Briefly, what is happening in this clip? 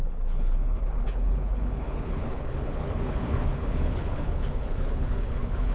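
Steady low rumble of running noise heard from the driver's cab of a KSRTC Olectra electric bus moving slowly.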